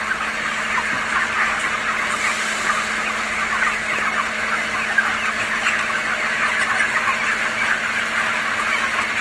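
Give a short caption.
A large flock of young broiler chickens calling all at once: many short, high calls overlapping into a continuous chatter.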